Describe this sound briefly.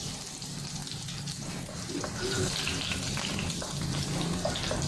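Sliced onions and tomatoes sizzling in hot oil in a nonstick wok.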